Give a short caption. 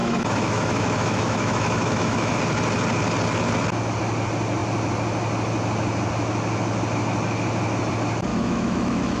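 XPT diesel power car idling while the train stands at the platform, a steady engine drone. Its pitch and balance change abruptly a few times.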